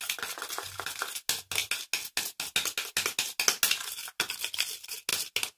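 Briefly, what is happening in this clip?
Scissors stirring a sticky homemade slime mixture in a plastic cup.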